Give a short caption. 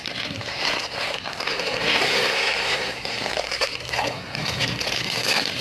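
Plastic packaging, a courier mailer bag and the clear plastic wrap of a garment, crinkling and rustling as hands pull it open and handle it. The crinkling runs irregularly throughout.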